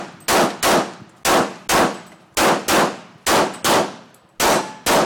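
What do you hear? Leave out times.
Semi-automatic pistol fired rapidly in a timed shooting stage, mostly in quick pairs of shots.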